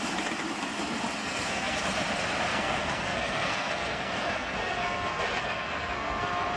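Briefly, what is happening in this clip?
Passenger coaches of an express train rushing past at speed: a steady roar of wheels on rail with a clickety-clack over the rail joints.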